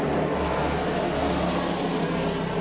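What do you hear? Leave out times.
An engine running steadily with a continuous low drone, over a broad rushing noise.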